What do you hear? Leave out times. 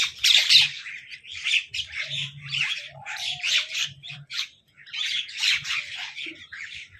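Parakeets calling, a rapid, nearly unbroken run of short high-pitched calls.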